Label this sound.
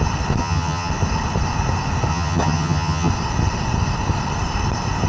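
hum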